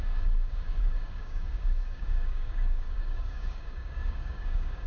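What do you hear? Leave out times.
Falcon 9 first stage's nine Merlin 1D engines during ascent.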